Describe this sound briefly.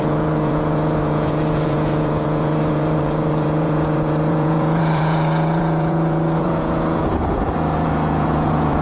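Porsche Cayman 987.2 flat-six engine heard at the tailpipes through a Soul Performance valved cat-back exhaust with its valves open, under way on the road. The exhaust note holds steady for stretches, its pitch dropping and climbing again several times.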